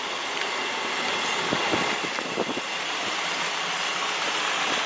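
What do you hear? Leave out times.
GWR Class 158 diesel multiple unit running past, its underfloor diesel engines and wheels on the rails growing steadily louder as it nears.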